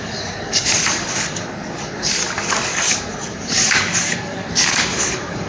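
Pages of a paperback textbook being turned by hand: a run of short, soft paper flicks and rustles at an uneven pace, as the book is leafed through to find a page.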